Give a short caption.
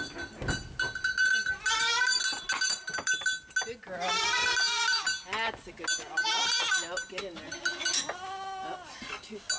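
Goats bleating, one wavering call after another.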